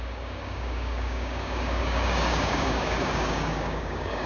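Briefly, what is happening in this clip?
Freight train of empty wood wagons hauled by a VR Class Dv12 diesel-hydraulic locomotive, approaching and passing.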